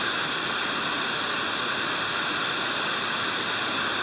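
White noise test signal: a steady, even hiss spread across all audible frequencies, loud enough to read about 90 dBA on a sound level meter.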